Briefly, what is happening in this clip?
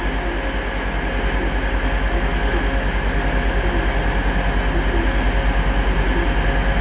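Class 156 and Class 158 diesel multiple unit running as it draws into the platform: a steady low rumble with a few held engine tones above it.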